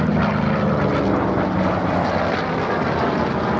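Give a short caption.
Vought Corsairs' Pratt & Whitney R-2800 radial engines and propellers during a pairs flying display, the engine note sliding up and down in pitch as the aircraft pass and manoeuvre.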